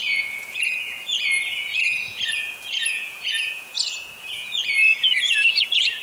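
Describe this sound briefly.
A chorus of small birds chirping and twittering, many short quick notes overlapping almost without pause, with brief lulls.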